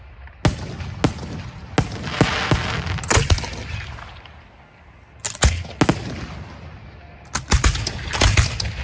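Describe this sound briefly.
Professional fireworks display shells firing from racks of mortar tubes.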